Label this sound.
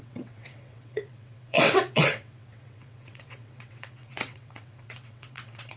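cough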